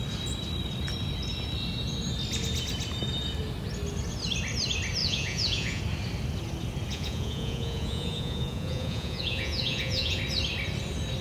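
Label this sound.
bird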